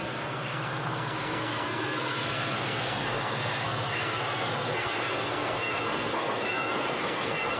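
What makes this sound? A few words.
level crossing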